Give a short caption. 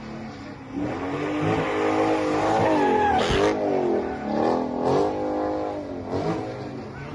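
Dodge Charger doing donuts in its own tire smoke.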